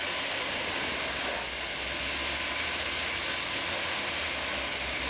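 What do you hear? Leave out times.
Truck-mounted whole-tree wood chipper running under load as a whole tree is fed in and chipped.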